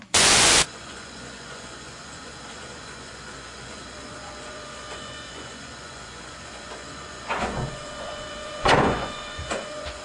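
A loud half-second burst of static-like noise, then a steady electrical hum with faint steady tones, broken by a few louder swishes late on.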